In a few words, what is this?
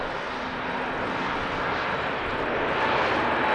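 jet airliner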